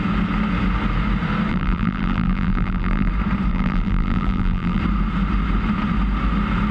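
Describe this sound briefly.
IMCA Sportmod dirt-track race car's V8 engine running hard at speed, heard from inside the cockpit: a loud, steady drone that barely changes in pitch.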